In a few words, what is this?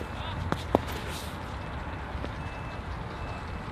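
outdoor ambience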